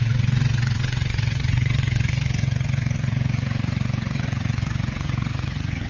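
Engine of a motorized wooden river longboat running steadily as the boat travels along the river, a continuous low hum.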